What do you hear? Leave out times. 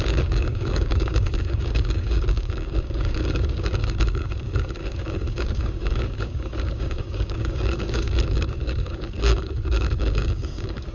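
Bicycle riding over a bumpy dirt path: continuous low tyre rumble and rattling from the bike, with wind on the microphone and a steady hum underneath.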